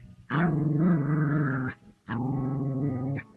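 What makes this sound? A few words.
dog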